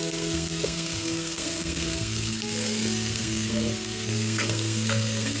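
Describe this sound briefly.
Chicken burger patties sizzling on a grill: a steady frying hiss.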